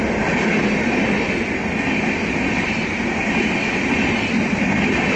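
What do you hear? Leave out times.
Tejas Express coaches rolling past on the rails, a steady rumble and rush of wheels on track.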